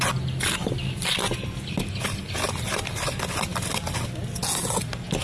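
Metal spoon scraping and knocking against a stainless steel bowl while stirring eggs into dry flour, in irregular strokes about once or twice a second.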